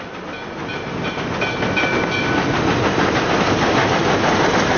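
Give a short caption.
Canadian National #3254, a 2-8-2 Mikado steam locomotive, blows its chime whistle in two blasts.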